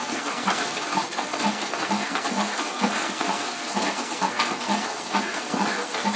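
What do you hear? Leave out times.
Bicycle-driven tabletop rice huller running while short-grain rice is fed through its rollers.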